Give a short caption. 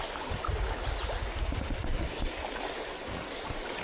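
Shallow creek water running over rocks, with wind rumbling on the microphone.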